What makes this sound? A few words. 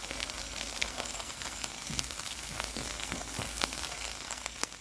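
rain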